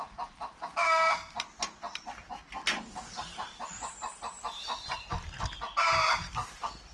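Backyard hens clucking in quick, steady runs, with two louder drawn-out calls, one about a second in and one near the end.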